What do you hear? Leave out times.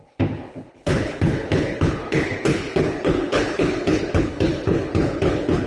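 Hand work with ceramic tile and tiling tools: irregular knocks and clinks, some with a short glassy ring.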